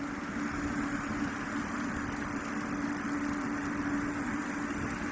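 Automatic ginger dryer machine running, its electric motor driving the mesh conveyor belt: a steady mechanical hum with one constant low tone.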